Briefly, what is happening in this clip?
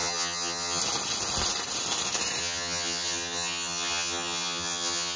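Robotic MIG welding arc burning steadily.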